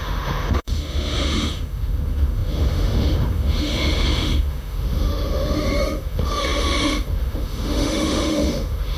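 A person breathing close to the microphone, soft breaths about every second or so, over a faint low hum. There is a single sharp click about half a second in.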